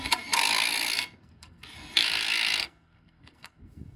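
Power wrench run in two short bursts, about a second and a half apart, spinning wheel lug nuts.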